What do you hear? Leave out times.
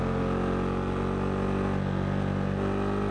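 KTM 1290 Super Duke GT's V-twin engine running on the move, its note climbing and falling with the revs.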